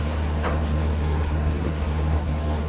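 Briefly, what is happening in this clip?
Canal tour boat's engine idling with a steady low rumble.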